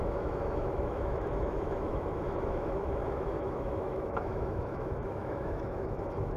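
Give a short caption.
Steady rush of riding wind on the microphone with the bicycle's tyres rolling on asphalt, a constant low rumble with a hum in it.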